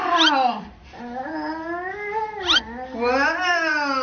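Wordless singing: long sliding "uuuh" vocal notes that rise and fall, with two brief high squeaks, about half a second in and near three seconds.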